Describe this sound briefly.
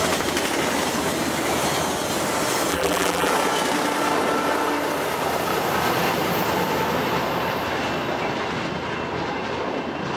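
VIA Rail passenger train led by an F40 diesel locomotive passing at speed.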